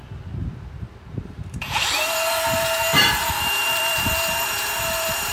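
Tools knocking and clattering, then about two seconds in an electric angle grinder spins up with a rising whine and runs steadily, grinding with a loud hiss.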